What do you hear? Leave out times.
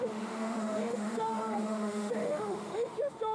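Several Rotax 125 single-cylinder two-stroke kart engines racing together, their pitch climbing again and again as the karts accelerate out of corners, overlapping one another.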